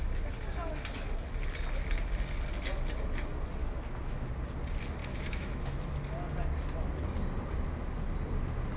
Brussels, Hospital Paul Brien - baby crying.
Schaerbeek, Belgium